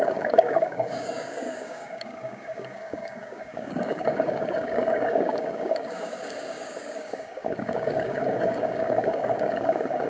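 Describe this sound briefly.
A diver breathing through a regulator underwater.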